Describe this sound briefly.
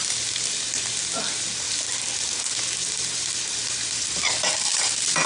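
Chopped onion and garlic sautéing in hot oil in a stainless steel pan.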